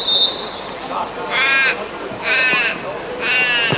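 A referee's whistle gives one short, steady blast, then a crow caws three times, about a second apart, each call drawn out.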